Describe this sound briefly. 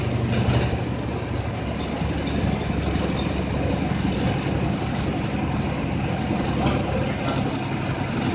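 Diesel engine of an APSRTC bus running steadily as it climbs the ghat road, heard from inside the bus along with road noise.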